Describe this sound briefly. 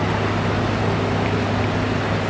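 Flood pump engine running steadily with a constant low hum, pumping floodwater through lay-flat hoses.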